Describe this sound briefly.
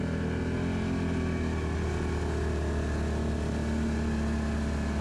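ATV engine running under way.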